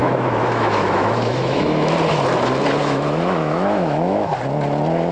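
Mitsubishi rally car's engine running hard on a gravel stage. The revs rise and fall several times, wavering quickly up and down about two-thirds of the way through, over a steady hiss of gravel under the tyres.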